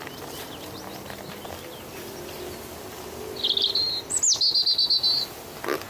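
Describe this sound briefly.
A songbird singing in three spells of fast, high chirps and trills.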